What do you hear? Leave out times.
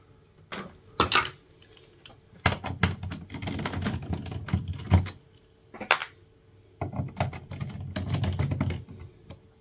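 Handling noise from the opened plastic-and-metal chassis of a Sharp GF-9494 boombox: irregular sharp clicks and knocks as it is lifted and turned over.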